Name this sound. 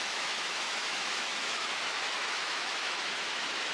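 ocean waves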